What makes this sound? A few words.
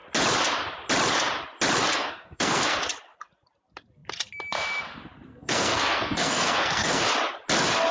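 shotgun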